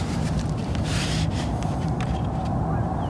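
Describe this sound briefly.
Handling of a 3D-printed plastic model airplane.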